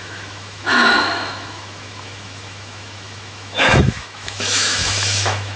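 A short snort about half a second in, then a heavy thump of handling noise just before four seconds and rustling as the camera is moved, over a steady low hum.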